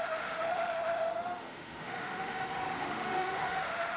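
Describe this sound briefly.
Tyres squealing continuously as a van with a non-turbo 2.4-litre 4G64 four-cylinder and automatic gearbox is drifted sideways, its engine revving up and down underneath.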